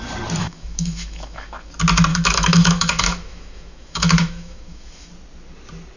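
Typing on a computer keyboard: a few scattered key presses, then a quick run of keystrokes about one and a half seconds in and a short burst a little later.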